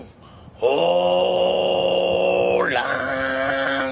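A man's long, drawn-out moan held at a steady pitch, starting just under a second in after a short pause; after about two seconds it slides in pitch into a second held note.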